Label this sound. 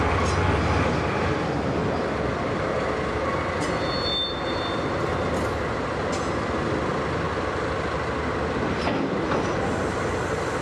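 freight train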